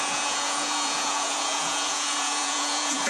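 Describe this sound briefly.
A high-speed oscillating multi-tool cutting fiberglass.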